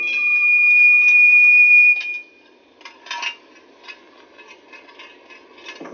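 A loud, steady, high whistle-like tone from a film soundtrack, cutting off suddenly under two and a half seconds in. It is followed by faint, scattered clicks and taps.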